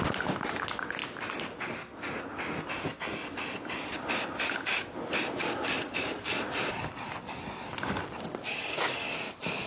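Aerosol spray-paint can spraying in many short bursts of hiss, a few a second. There is a single sharp knock near the end.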